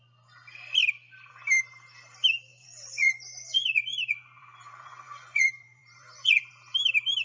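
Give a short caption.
Male Baltimore Oriole singing: clear whistled notes, mostly given singly with short gaps.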